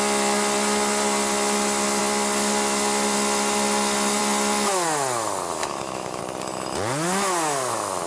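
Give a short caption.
Hitachi CS33EDTP 32 cc two-stroke top-handle chainsaw idling.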